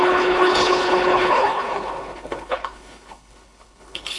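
Milling machine spindle running with an end mill taking a light clean-in cut, a steady whine with several tones. About one and a half seconds in it is switched off and runs down with a falling whine, and a few light clicks follow.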